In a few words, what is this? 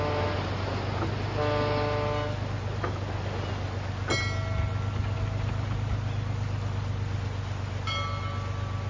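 ship horn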